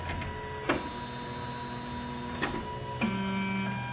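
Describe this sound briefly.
Flashforge Dreamer 3D printer's stepper motors whining as the print head and build plate move into position for the bed-leveling routine: a series of steady tones that change pitch with each move, with a few clicks between moves.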